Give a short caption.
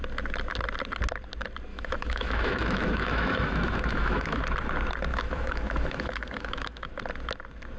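Wind buffeting the microphone in a heavy low rumble, with spray spattering against the camera housing and water rushing past the hull of a racing yacht heeled in rough seas.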